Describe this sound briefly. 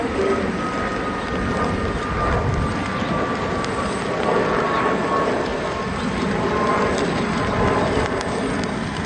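Radio-controlled model airplane flying overhead, its motor a thin steady whine that slowly drops in pitch, over a steady low noise.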